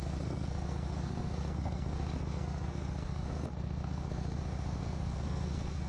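Cruiser motorcycle engine running at a steady pitch at road speed, heard from the rider's seat, over a steady rush of wind and road noise.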